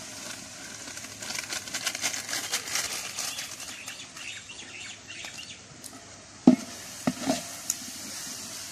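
Onion-tomato masala with biryani spice powder frying in oil in a large metal pot, sizzling softly, while a long-handled ladle stirs and scrapes through it with a scratchy rasp. A few short knocks come about six and a half to seven and a half seconds in.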